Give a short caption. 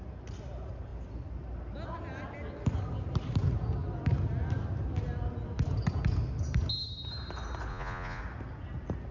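Players' voices in a large gym.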